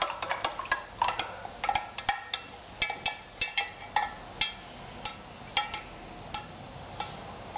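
A spoon stirring liquid in a glass jar, knocking against the glass walls in sharp, irregular clinks, about two a second.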